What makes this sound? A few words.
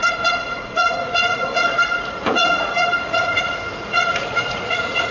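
horn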